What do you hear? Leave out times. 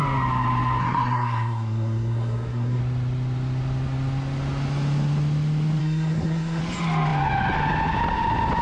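Nissan 240SX's turbocharged SR20DET inline-four, heard from inside the car, revving up and down repeatedly through a drift run.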